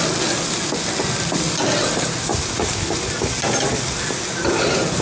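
Burger patties sizzling on a grill grate, with irregular clicks and scrapes of a metal spatula against the grate as the patties are moved and flipped.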